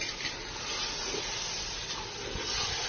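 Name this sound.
sizzling liquid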